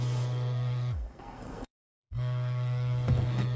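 Mobile phone vibrating with an incoming call, a steady electric buzz heard twice, each buzz about two seconds long with a short pause between.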